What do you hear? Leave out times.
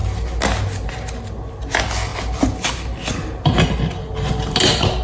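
Paper banknotes being handled and counted by hand: soft, scattered rustles and flicks of the bills.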